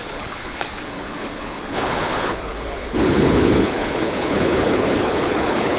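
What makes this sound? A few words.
river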